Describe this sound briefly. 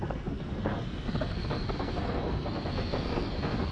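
Wind rushing over the microphone of a paraglider in flight, steady throughout.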